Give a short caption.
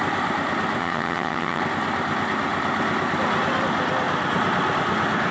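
Mobile rice mill's engine-driven milling machinery running steadily while it mills rice.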